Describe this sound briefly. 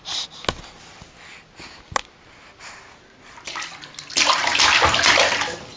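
A baby splashing bathwater with her hands in a plastic infant tub.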